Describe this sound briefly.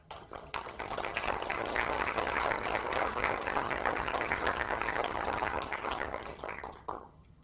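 Audience applauding: a few scattered claps.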